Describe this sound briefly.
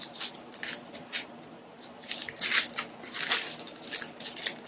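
A paperboard product box being opened by hand and its clear plastic wrapping handled, giving a string of short, irregular crackles and rustles.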